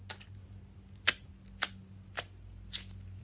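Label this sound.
slime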